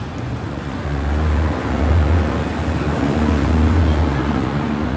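Heavy city-street traffic, with one vehicle passing close by: a deep engine sound swells about a second in and eases off near the end, over a steady wash of traffic noise.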